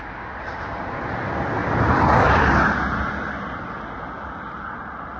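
A car passing by: its road noise swells to a peak a little over two seconds in, then fades away.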